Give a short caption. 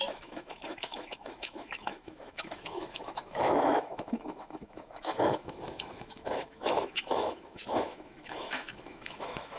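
Close-up eating sounds from two people: steady chewing with many small wet clicks and lip smacks, broken by several louder slurps of noodles and broth from metal bowls.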